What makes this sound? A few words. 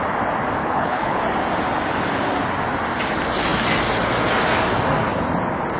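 traffic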